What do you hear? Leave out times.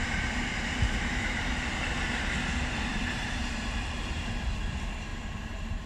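Empty intermodal container flat wagons of a freight train rolling past, with a steady noise of wheels on rail.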